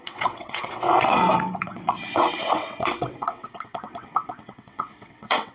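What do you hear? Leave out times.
Flushing oil running and dripping from a lathe headstock's drain into a handheld metal pan, with clinks of the pan.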